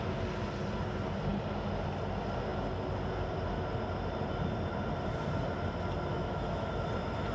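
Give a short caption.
Two EMD diesel locomotives, a Union Pacific SD70M and an SD75M, lead an empty coal train past, their engines running steadily.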